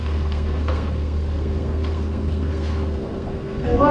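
A low, steady rumble with faint scattered knocks, cutting off about three seconds in; a woman's voice starts at the very end.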